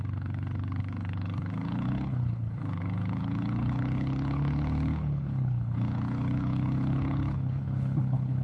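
Royal Enfield Classic 350 Reborn's single-cylinder engine, fitted with a DNA performance air filter, pulling away from idle and accelerating through the gears. The engine note rises and dips at two gear changes, about two and five seconds in, then holds steady. The rider finds the tone bassier with the new filter.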